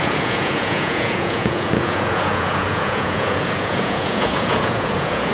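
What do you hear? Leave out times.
Heavy rain falling on an open umbrella and wet pavement: a steady, dense hiss that doesn't let up.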